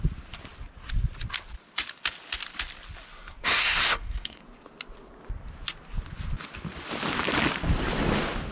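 Tent being unpacked: sharp clicks of the sectioned metal tent poles knocking together, a short loud rustle about three and a half seconds in, then the tent fabric rustling as it is pulled up out of its bag near the end.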